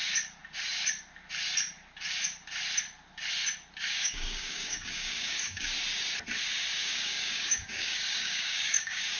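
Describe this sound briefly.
Gravity-feed compressed-air paint spray gun hissing as it sprays paint.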